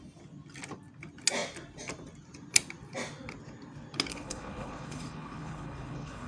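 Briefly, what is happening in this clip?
Irregular clicks and taps of plastic and metal parts being handled inside an opened Brother MFC-J3530DW inkjet printer, over a faint steady low hum.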